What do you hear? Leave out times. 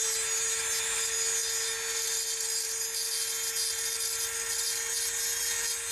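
Dremel rotary tool with a diamond bit spinning up and grinding into a broken bolt.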